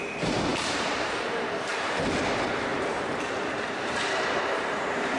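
Ice hockey play in an echoing indoor rink: skates scraping on the ice under several sharp knocks of sticks and puck. The loudest knock comes about half a second in, as the faceoff is taken, and others follow about two seconds in and past three seconds.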